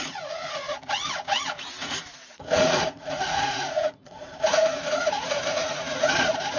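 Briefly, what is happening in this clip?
Electric hand drill boring a twist bit through steel bar.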